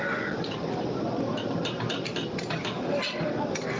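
Metal kitchen utensils clinking against a cooking pot, a run of light, irregular taps and clinks.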